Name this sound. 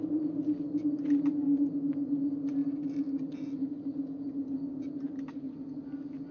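drone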